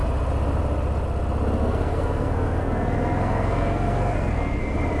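Harley-Davidson Fat Bob's Milwaukee-Eight 107 V-twin engine running steadily as the motorcycle rides along, with a faint whine that rises in pitch midway.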